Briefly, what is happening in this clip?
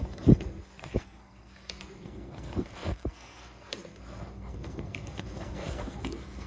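Black Labrador retriever puppies scrambling and mouthing up close to the phone, giving a string of dull knocks and handling bumps.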